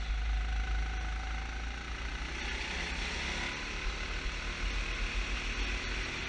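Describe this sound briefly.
Motor vehicle engines running, with a steady deep rumble underneath and a few faint engine tones rising and falling.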